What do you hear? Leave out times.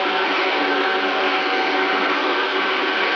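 Steady drone of a cargo ship's machinery, with several constant tones over a noisy hum, as its crane lowers a steel rail on a spreader beam.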